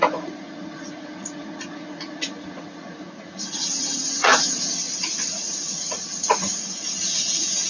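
A few light clicks, then a steady high hiss that starts nearly three and a half seconds in and lasts about five seconds, with one sharp knock just after it begins and a couple of light taps later.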